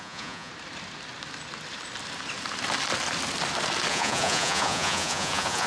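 Outdoor ambience of people around a gravel path: a steady noisy background that grows louder about two and a half seconds in, with scattered short crunches and clicks of footsteps on gravel and faint distant voices.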